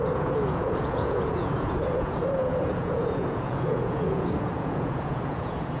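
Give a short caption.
Birds calling: a long run of low, repeated cooing notes, with faint higher chirps scattered through.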